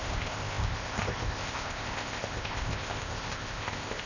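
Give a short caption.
Gentle, light rain falling steadily on a surface, an even patter of drops.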